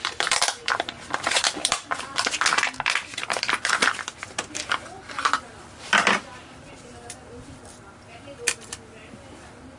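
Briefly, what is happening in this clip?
Clear plastic packs of Canon 240 black and 241 colour ink cartridges being opened by hand.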